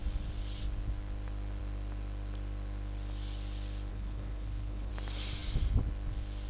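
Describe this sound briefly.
Steady electrical hum with a thin high-pitched whine from the recording setup.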